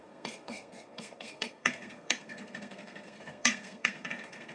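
A sharp knife mincing fresh herbs, its blade tapping the cutting board in irregular clicks, the loudest about three and a half seconds in.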